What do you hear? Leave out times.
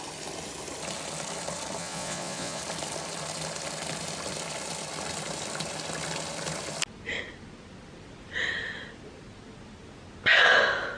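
Tap water pouring into a filling bathtub: a steady rush of splashing water. It cuts off suddenly, and a few short breathy sounds from a person follow.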